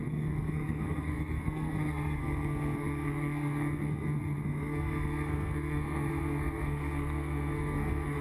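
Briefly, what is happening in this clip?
Quadcopter's electric motors and propellers buzzing steadily, heard close up from on board, the pitch wavering a little with throttle changes.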